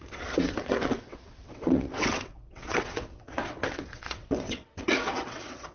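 Cardboard shipping box and plastic-wrapped packages being handled, rustling and crinkling in a run of short bursts, with a sharp knock right at the start.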